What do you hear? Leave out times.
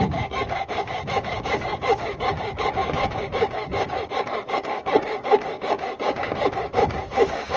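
Coping saw cutting through a wooden board by hand.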